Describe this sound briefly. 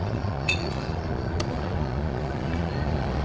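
A metal spoon clinking against a ceramic bowl.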